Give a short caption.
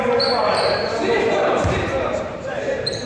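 Basketball game in an echoing gym: a ball bouncing on the hardwood court, with players' and onlookers' voices calling out.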